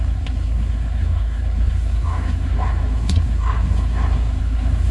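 Steady low rumble of a car running, heard inside the cabin, with a few light clicks from a seatbelt being pulled and handled.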